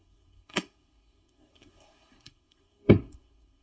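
Two sharp taps, a light one under a second in and a much louder knock about three seconds in: cards being laid down on a table.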